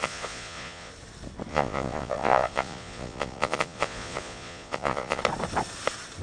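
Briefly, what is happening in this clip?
Skis sliding and scraping over packed snow during a downhill run, in uneven surges, with wind rushing over the microphone and scattered sharp clicks and knocks.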